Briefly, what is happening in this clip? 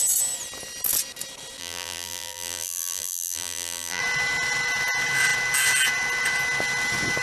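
Drill bit in a wood lathe's tailstock chuck boring into a spinning wood blank.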